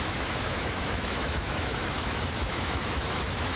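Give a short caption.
A river in flash flood, its muddy water rushing in a loud, steady torrent.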